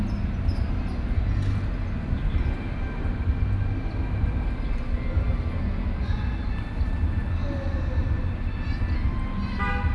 Yuanshan Park - Taipei EXPO Park - Holiday parks
Dove, Aircraft flying through, Dogs barking, Sony PCM D50 + Soundman OKM II